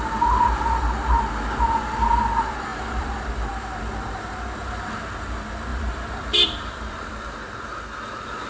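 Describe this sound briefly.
Motorcycle engine running while it is ridden along at a steady speed, its whine slowly rising and falling with the throttle, over a low wind rumble on the microphone.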